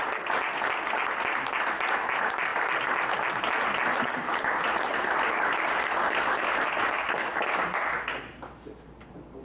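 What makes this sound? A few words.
applause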